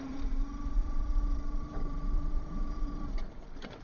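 Honda four-stroke outboard motor on an inflatable dinghy running at idle just after starting, with a steady engine note. There is a click at the very start, and the steady note drops away near the end.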